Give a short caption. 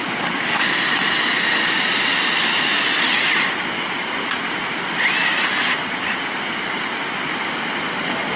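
Cordless drill whining in short runs as it drives screws into a metal fence post.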